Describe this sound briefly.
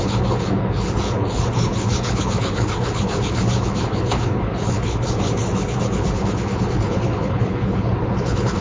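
Lead pencil rubbed rapidly back and forth under heavy pressure over the back of a sheet of printer paper laid on a lino block: a steady scratchy shading sound as the graphite sketch is transferred onto the block, with a couple of sharper ticks along the way.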